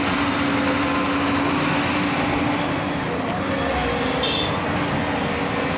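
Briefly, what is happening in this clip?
Tracked JCB excavator's diesel engine running under load with a steady hum and whine from the hydraulics as the boom and bucket dig and swing.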